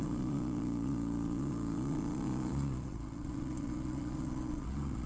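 Honda Fury's V-twin engine running while the motorcycle is ridden, its pitch climbing slowly, then dropping about two and a half seconds in and holding steady, with another small change near the end.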